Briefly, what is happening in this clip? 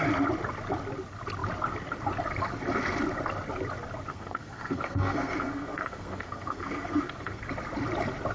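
Kayak paddle strokes.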